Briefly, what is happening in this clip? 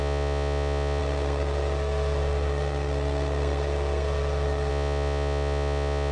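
A steady, unchanging electrical hum made of several fixed tones, deepest and strongest at the bottom, with no other sound.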